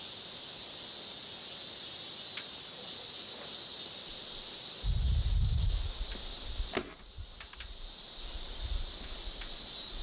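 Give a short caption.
Several sharp snaps from a hand staple gun fastening wire lath to a wall.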